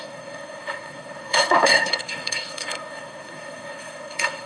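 Kitchenware clinking: a small glass bowl set down on the worktop beside a steel mixing bowl. A cluster of sharp clinks comes about one and a half seconds in, followed by a few lighter taps.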